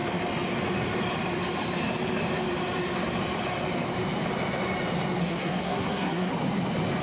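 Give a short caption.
Container wagons of a freight train rolling steadily past on the main line.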